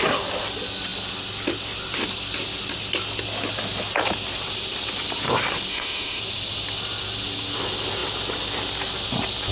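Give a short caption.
Steady high-pitched insect chorus, with scattered clicks, taps and scrapes of stone and mortar being worked by hand.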